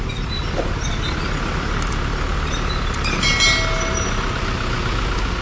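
Motorcycle riding noise in street traffic: a steady low rumble of engine, wind and road, with a brief faint high tone a little after halfway.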